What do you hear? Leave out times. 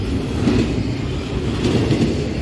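Freight train cars rolling past, their wheels clattering over the rail joints in a steady rhythm, with a couple of brief high-pitched wheel squeals.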